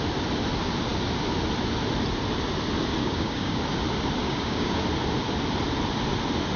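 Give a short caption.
Steady rush of stream water pouring out below a dam's spill gates and running over the rocks.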